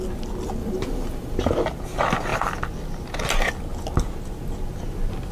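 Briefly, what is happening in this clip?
Close-miked chewing of a waffle fry.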